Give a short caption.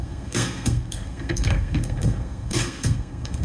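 Torque wrench ratchet clicking, with metal tools clinking and knocking in scattered, irregular clicks, as a 19 mm socket tightens the clutch nut of a TM KZ kart engine to 80 newton metres. A low steady hum sits underneath.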